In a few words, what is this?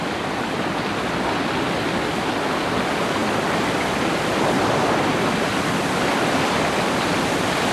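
river rapid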